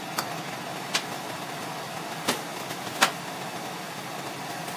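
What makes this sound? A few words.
detergent bottles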